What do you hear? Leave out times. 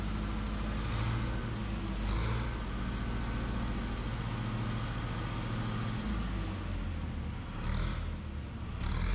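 Zetor 7245 tractor's four-cylinder diesel running steadily while the wheat trailer is tipped to unload.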